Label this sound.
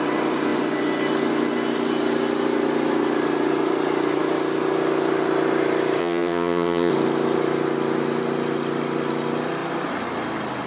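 sawmill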